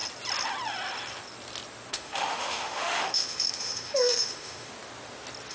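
Baby's breathy huffing: a few short, noisy breaths, and a brief falling squeak of voice about three and a half seconds in.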